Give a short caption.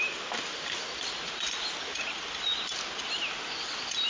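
Small birds singing in quick chirping phrases, in several spells with pauses between.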